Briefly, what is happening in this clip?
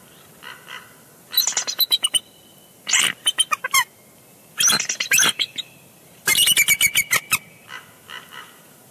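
Bald eagles calling at the nest during a shift change: several bursts of high, rapid chittering notes.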